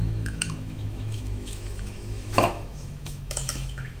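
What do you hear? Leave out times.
Painting supplies being handled on a worktable.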